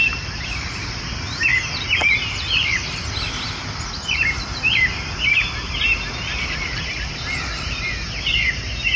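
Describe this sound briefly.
Birds chirping in quick clusters of short, high calls over a steady high drone of crickets, with a faint low rumble underneath.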